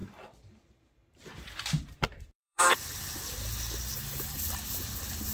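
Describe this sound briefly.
A few short knocks and scuffles.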